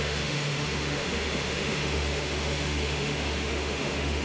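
Diesel engine of a stationary passenger train idling: a loud, steady low hum with a constant rush of noise over it.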